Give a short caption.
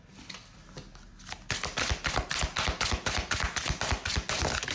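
A deck of oracle cards being shuffled by hand.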